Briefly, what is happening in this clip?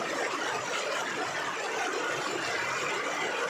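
Fast shallow mountain river rushing over boulders, a steady even roar of whitewater.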